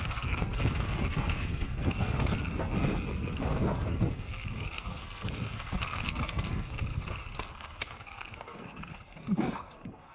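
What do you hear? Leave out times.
Wind buffeting the microphone: a continuous low rumble that rises and falls.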